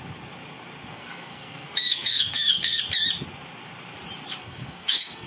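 Indian ringneck parakeet squawking: a quick run of about five shrill calls about one and a half seconds in, then two more single calls near the end.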